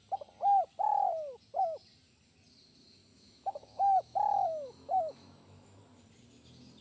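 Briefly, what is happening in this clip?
Spotted dove singing.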